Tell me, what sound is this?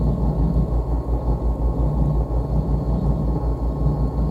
Sound effects > Other mechanisms, engines, machines
CMPTDriv PC Turns On, Running, Turns Off Nicholas Judy TDC
A PC turning on, running and turns off.
pc, Phone-recording, run, turn-off, turn-on